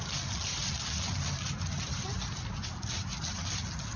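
Footsteps rustling through dry fallen leaves, a string of short crunches over a steady low rumble.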